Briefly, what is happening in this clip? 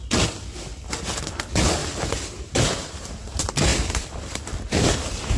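Footsteps pushing through dense leafy undergrowth.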